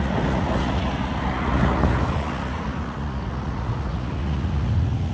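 Outdoor street noise: wind rumbling on a phone microphone over road traffic, with a steady low hum coming in near the end.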